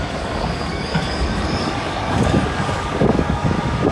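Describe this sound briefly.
Freightliner Class 66 diesel locomotive 66605, with its two-stroke V12 engine running, passes hauling a train of container wagons. Wheels roll steadily on the rails under a faint steady squeal.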